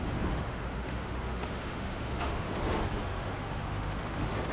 Cl., Bogotá, Colombia - Semi Crowded Atmosphere - Bogota Street
You will hear: various types of vehicles, large and small, car, trucks, bicycles, motorcycles, all of these at different speeds, horn, people walking.
Región Andina, Colombia